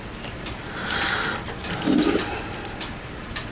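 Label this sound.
ticking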